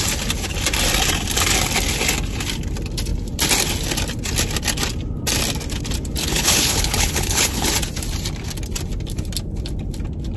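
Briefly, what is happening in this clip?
Waxed-paper churro wrappers crinkling and rustling as they are handled, with soft chewing and crunching of the churros.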